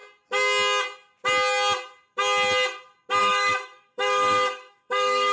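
Yamaha Mio Soul i 125 scooter's horn honking in a steady series of short blasts, about one a second, eight in all. It is the GPS tracker's anti-theft alarm, set off by a remote text-message shutdown command, sounding the horn along with the hazard lights.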